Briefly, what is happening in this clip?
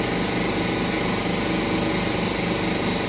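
Air compressor running steadily while the mower's new tire is inflated through an air hose.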